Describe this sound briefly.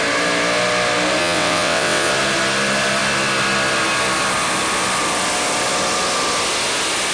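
Supercharged engine of a two-wheel-drive pulling truck at full throttle, dragging a weight-transfer sled.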